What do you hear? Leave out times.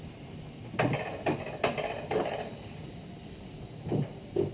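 Rail-mounted bobsled car running down its metal tube track.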